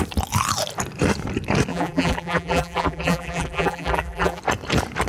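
Close-miked chewing of fried food: a dense, irregular run of crunches from the mouth.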